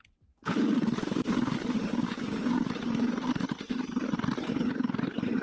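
Cordless drill spinning a paddle mixer through a bucket of wet, bready groundbait, starting about half a second in and running steadily at full speed.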